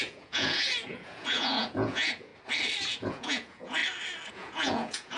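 Newborn piglet squealing in repeated shrill screams, a little under two a second, while it is held down for tail docking.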